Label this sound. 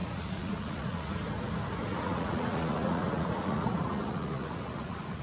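vehicle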